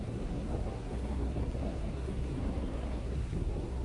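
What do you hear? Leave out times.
Regency tornado desk fan running at speed: a steady rush of air from its spinning blades under a low rumble, with the airflow buffeting the microphone held close to the grille.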